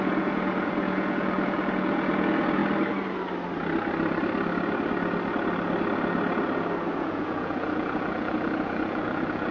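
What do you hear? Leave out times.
Rome plow bulldozer's diesel engine running steadily.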